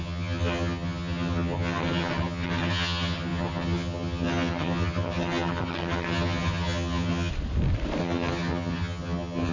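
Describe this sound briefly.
Wind rushing over the microphone of a camera moving down a ski slope, with edges scraping and hissing over packed snow in irregular surges.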